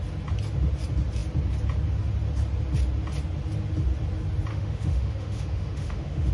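A deck of tarot cards being shuffled by hand, a run of short soft card ticks two or three times a second, over a steady low rumble.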